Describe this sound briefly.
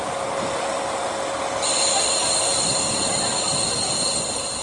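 KiHa 40 series diesel railcar running at the platform with a steady mechanical drone.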